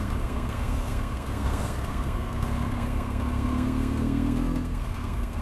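Motorcycle engine pulling uphill under load, with a steady low rumble of wind over the microphone; the engine note climbs for a couple of seconds and drops away about a second before the end.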